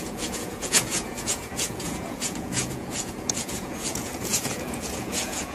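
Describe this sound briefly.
A small terrier's paws scratching and rustling on a fabric bedspread as it scrabbles about: a quick, irregular run of scratchy ticks.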